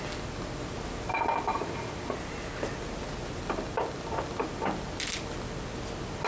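Scattered metallic clinks and taps as a clutch disc is slid onto an alignment shaft in a 15.5-inch truck clutch flywheel, with a short cluster about one and a half seconds in and the sharpest clink near the end.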